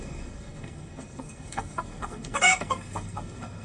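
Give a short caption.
Hens clucking.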